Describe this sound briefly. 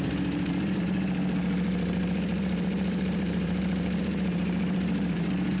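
Ducati Panigale V4 V4 engine with an Arrow exhaust idling steadily, freshly started.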